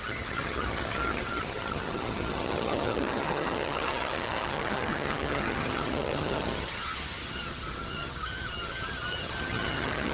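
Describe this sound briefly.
Small waves washing onto a stony beach.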